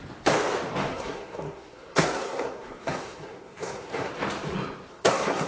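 A few sharp thuds, the loudest about half a second, two seconds and five seconds in, each trailing off with a ringing echo, with a few softer knocks between them.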